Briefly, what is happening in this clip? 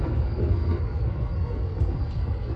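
E233 series electric commuter train running along the line, heard from just behind the driver's cab.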